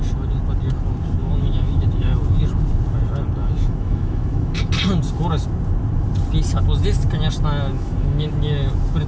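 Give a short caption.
Steady low road and engine rumble inside the cabin of a car driving along a city street.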